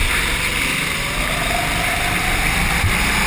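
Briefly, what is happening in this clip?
Go-kart running at speed on an indoor track, its pitch rising and falling over and over as it accelerates down the straights and slows into the corners, with a few sharp knocks.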